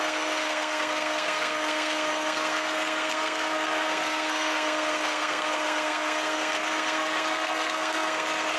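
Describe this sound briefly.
Electric motor and propeller of a 480 mm RC flying wing running at steady cruise throttle: a steady whine, with wind rushing over the wing-mounted camera's microphone.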